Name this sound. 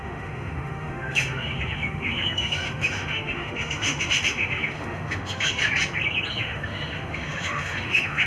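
cockatiel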